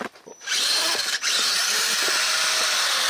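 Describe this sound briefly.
Electric motor and gear drive of an RC rock crawler built on an Axial Wraith, whining in bursts as it is driven.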